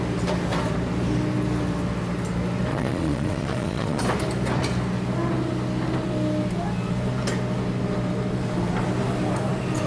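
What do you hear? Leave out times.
Kobelco SK200 crawler excavator's diesel engine running steadily under load as the machine swings a loaded bucket, with a few sharp knocks along the way.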